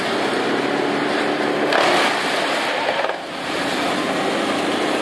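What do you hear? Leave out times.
Bandit 18-inch wood chipper chewing through a large log, with a constant loud grinding and chipping.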